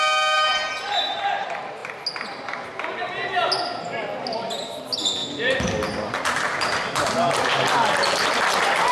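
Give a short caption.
Basketball game in a sports hall: a ball bouncing on the wooden court under voices calling and shouting.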